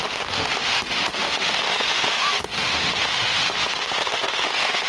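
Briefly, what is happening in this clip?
Aerial fireworks bursting overhead.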